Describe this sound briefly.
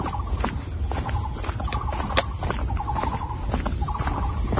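Steady high-pitched drone of insects.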